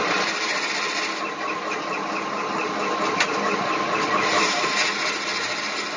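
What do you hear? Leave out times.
Metal lathe running and cutting a small steel ring held in its chuck: a steady machine whine.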